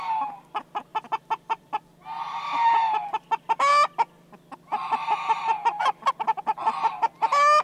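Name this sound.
chicken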